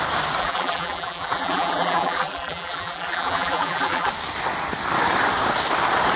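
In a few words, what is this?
skis on snow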